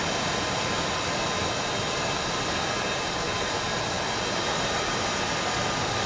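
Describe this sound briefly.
Avro Vulcan's Bristol Siddeley Olympus turbojets running during a ground engine run: a steady rushing noise with faint high whine tones, unchanging throughout.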